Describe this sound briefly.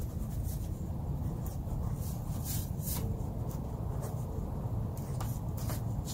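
Pink felt-tip highlighter scratching and squeaking in short, irregular strokes on a sheet of brown card, over a steady low background rumble.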